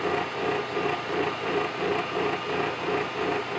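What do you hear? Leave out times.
Small metal lathe running at top speed, its chuck and gearing giving a steady hum that pulses regularly, while a carbide tool chamfers the outer edge of a 316L stainless steel ring.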